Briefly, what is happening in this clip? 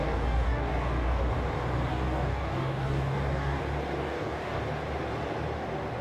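JR Shikoku 2000 series diesel railcar idling at a station platform with a low, even pulse.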